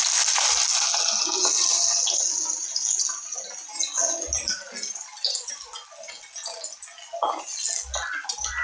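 Batter-coated cauliflower florets deep-frying in hot oil in a kadai. A loud sizzle just after they go in dies down gradually over several seconds to a quiet bubbling with scattered crackles.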